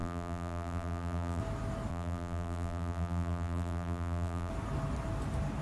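Singing bowl holding one steady ringing tone with a fainter higher overtone, over a low steady rumble.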